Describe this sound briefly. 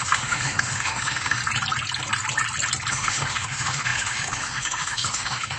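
Tap water pouring into a shallow metal pan in a sink, with a bathing conure beating its wings under the stream and splashing the water in a steady crackle of small splashes.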